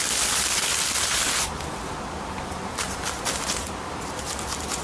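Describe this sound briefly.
Crumpled brown packing paper rustling and crackling.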